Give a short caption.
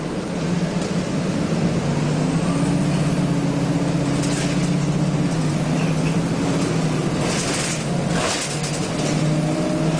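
Nova Bus RTS transit bus's Detroit Diesel Series 50 engine heard from inside the bus, pulling under acceleration.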